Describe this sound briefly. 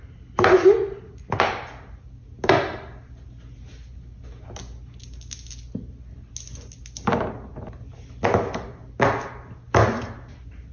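Bubbles of a silicone pop-it board being pressed one at a time, each giving a short, sharp pop, at irregular intervals.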